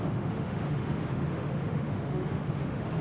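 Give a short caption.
Steady low rumble of harbour-side outdoor ambience, with no distinct events.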